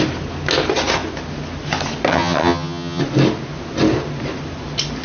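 Tabletop handling sounds: a paperboard product box and a metal camera cage with small accessories being picked up and set down on a wooden table. A brief rustle at the start, then a few scattered light clicks and knocks.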